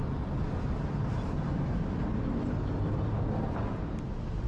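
Street traffic ambience: a steady low rumble of vehicles running on the road.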